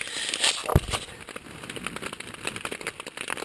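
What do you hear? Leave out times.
Heavy rain falling on a tent during a brief downpour, heard from inside as a dense patter of drops.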